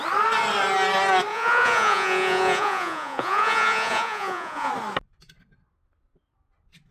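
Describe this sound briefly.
Corded electric hand planer running, its motor pitch dipping and recovering with each quick pass over a small board.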